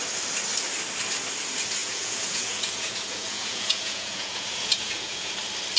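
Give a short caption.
Ryobi 3302H two-colour sheet-fed offset printing press running at full speed: a steady mechanical hiss of the running machine.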